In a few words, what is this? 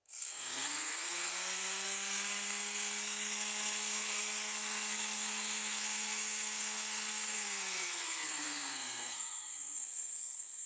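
orbital sander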